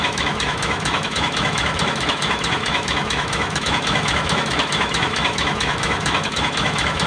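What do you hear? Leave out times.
Small electric toy motor running steadily, turning a miniature sugarcane juice machine's flywheel and rollers by a thin belt: an even, continuous whir.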